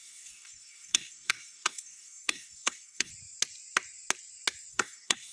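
About a dozen sharp knocks on a rock, evenly spaced at roughly three a second and starting about a second in. The rock is being tapped to sound out whether it is a hollow cover stone.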